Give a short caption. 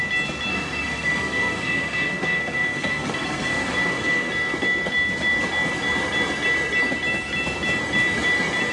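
GO Transit bilevel passenger coaches rolling past at a level crossing, their wheels rumbling and clacking steadily on the rails. Over it the crossing's warning bell rings on with a steady high tone.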